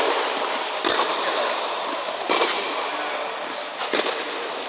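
Tennis rally: sharp pops of the ball off rackets and court, about every second and a half, each ringing on briefly in the hall.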